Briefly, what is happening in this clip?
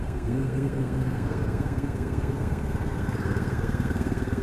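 Motorcycle engine running while being ridden, heard from the rider's seat, its pitch rising and falling slightly with the throttle.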